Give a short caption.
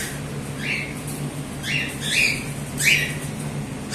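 Cockatiels calling.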